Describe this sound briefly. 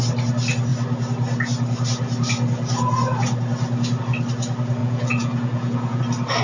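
A steady low hum throughout.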